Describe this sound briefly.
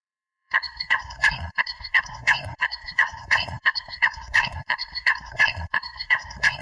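Eurasian coot calling.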